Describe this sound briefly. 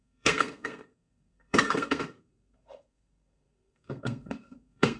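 Three ping-pong balls dropped one after another into a plastic blender jar, each bouncing with a quick run of light taps.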